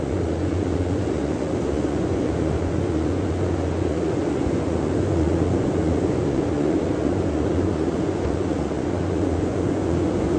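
Steady wind rumble on the microphone with surf from breaking waves, an even noise with no distinct events.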